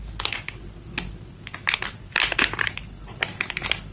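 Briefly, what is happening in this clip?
Plastic wrapper of a Fitbar cereal bar crinkling in the hands in several bouts, with scattered crackles between them.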